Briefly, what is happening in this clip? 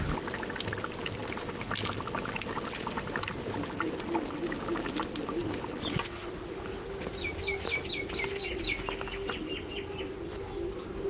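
Chickens clucking in the background while a large metal cooking pot is handled: clanks as it is lifted off the fire and set down.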